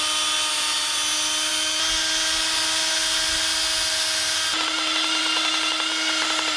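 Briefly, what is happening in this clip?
A cordless drill spins a nylon scrub brush against a Honda B18B1 engine block to clean it. The motor whines steadily over the scrubbing of the brush, and its pitch and tone shift abruptly several times.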